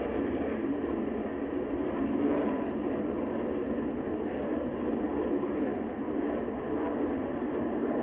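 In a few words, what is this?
jet engine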